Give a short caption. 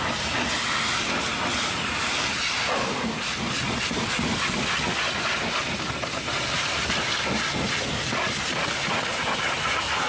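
Hot-water pressure washer jet hissing steadily as it blasts grease off a semi truck's chassis, rear mudguard and tail light, the spray spattering on the metal and plastic.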